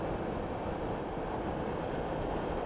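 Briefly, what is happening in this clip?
Honda ST1300 motorcycle cruising at road speed. A steady rush of wind noise over the microphone dominates, with the V4 engine's steady hum faintly underneath.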